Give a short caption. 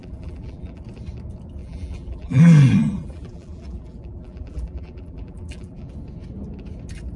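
A man chewing a big mouthful of burger, making two muffled vocal sounds through the food.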